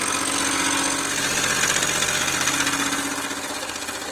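Vertical milling machine running an indexable-insert face mill across the top face of a cast-iron pillow-block bearing casting: a steady machine hum that fades a little near the end.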